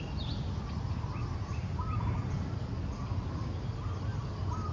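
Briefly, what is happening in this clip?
Birds chirping and calling over a steady low rumble of outdoor background noise. Short high chirps come in clusters.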